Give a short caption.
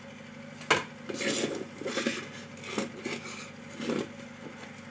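A screwdriver prying the plastic body off an electric iron: scattered clicks and knocks of plastic.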